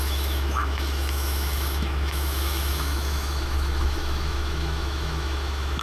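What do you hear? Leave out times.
A man drawing faintly on an e-cigarette fitted with a Mini BCC clearomiser tank.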